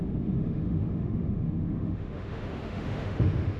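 Harbour ferry's engine and propeller wash churning the water as it pulls away from the wharf, a low rumble under a steady rush of water, with wind buffeting the microphone. A louder low thump of wind comes near the end.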